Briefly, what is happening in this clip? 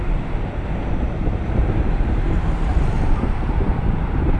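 Wind buffeting a helmet-mounted camera's microphone on a moving bicycle, a steady low rushing, with car traffic on the road.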